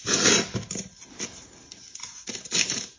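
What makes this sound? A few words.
bread crust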